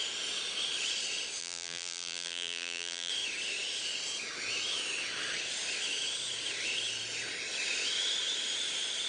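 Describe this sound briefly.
Brazing torch flame hissing steadily on a copper refrigerant line, heating a brazed joint to free the old heat pump reversing valve. A high, wavering whistle rides over the hiss, dipping in pitch now and then.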